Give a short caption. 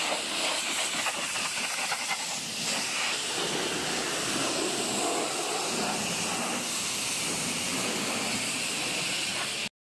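High-pressure washer spray hissing steadily as water is jetted onto a car's rear glass and tailgate, rinsing off the soap foam.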